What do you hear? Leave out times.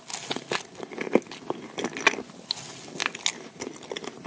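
Close-miked biting and chewing of a chocolate-coated ice cream bar, its crisp shell crackling and crunching.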